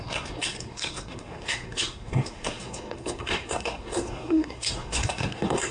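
Close-up chewing of grilled meat from a skewer: an irregular run of short, sharp mouth clicks and smacks, a few each second.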